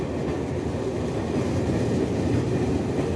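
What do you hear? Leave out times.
Red-and-white electric express train pulling out and rolling past close by at low speed, its wheels clacking over the rail joints. The rumble builds.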